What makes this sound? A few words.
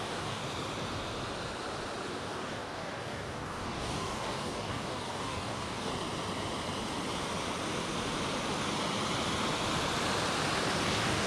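river rapids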